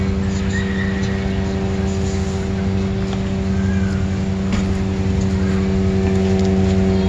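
Steady low machine hum, unchanging in pitch, with several even overtones, like a motor running at a constant speed.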